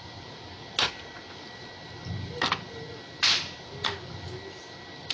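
Sharp knocks of a knife on a wooden cutting board as raw squirrel meat is chopped into pieces: about five, irregularly spaced, the loudest about a second in.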